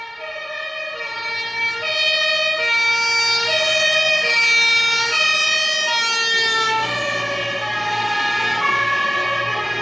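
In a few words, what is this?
fire truck siren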